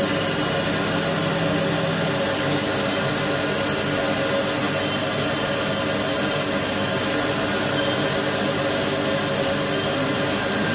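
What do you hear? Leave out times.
CNC milling machine's spindle cutting an insole blank, with dust extraction at the cutter head: a steady machine whine over an even rushing noise.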